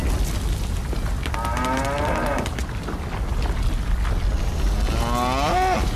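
A cow mooing twice, each moo about a second long, over a steady low rumble.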